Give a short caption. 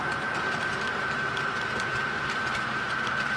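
S scale model trains rolling on track, with a steady high-pitched whine from the running gear, a low hum, and light clicking of wheels over rail joints.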